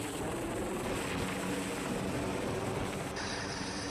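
Steady whirring of aircraft rotors in flight. About three seconds in, the sound changes to an even hum with several held tones.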